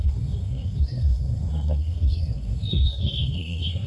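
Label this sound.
bird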